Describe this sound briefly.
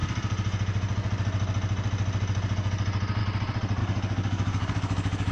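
Bajaj Pulsar NS200's single-cylinder engine running steadily at low revs with an even, regular pulse.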